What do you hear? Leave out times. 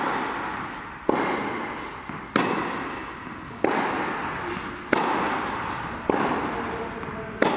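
Tennis ball being hit back and forth in a rally.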